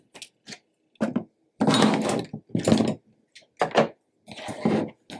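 A bone folder rubbed along a folded paper card to press the crease flat: a series of short dry scraping strokes of paper and tool against the cutting mat, at uneven intervals, one of them longer a little over one and a half seconds in.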